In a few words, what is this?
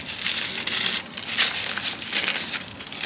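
packaging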